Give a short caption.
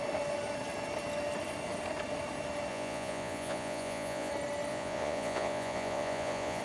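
Car dashcam drive noise played back at twenty times speed, so the engine and road hum becomes a steady, higher-pitched drone.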